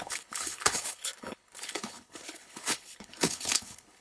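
Cardboard shipping box being handled and opened by hand: irregular rustling, tearing and sharp knocks of cardboard, with a short lull about one and a half seconds in.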